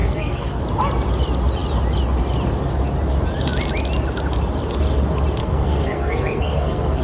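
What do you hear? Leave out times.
Birds chirping and trilling over a steady insect drone.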